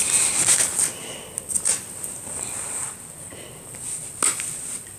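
Sheet of paper being handled and rustling in the first second or so, then three short sharp clicks or taps spread out over the next few seconds.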